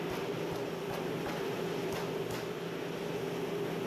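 Meat cleaver chopping cooked duck on a thick wooden chopping block: about six sharp knocks, unevenly spaced, over a steady machine hum.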